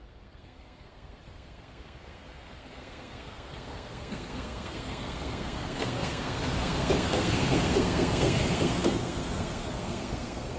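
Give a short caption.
A train passing close by.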